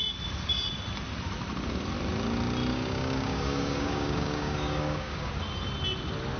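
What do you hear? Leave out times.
Rain and traffic hiss on a wet road with a steady low rumble.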